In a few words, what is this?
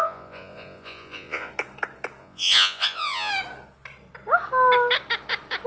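parakeet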